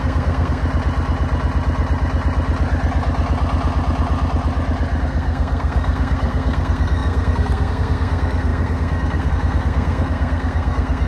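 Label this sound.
truck engine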